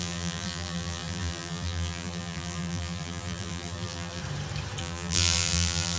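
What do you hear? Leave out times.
Fish steaks and aubergine slices sizzling as they shallow-fry in oil.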